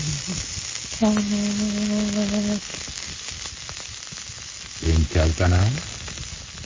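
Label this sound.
frying pan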